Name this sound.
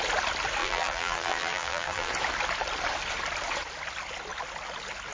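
water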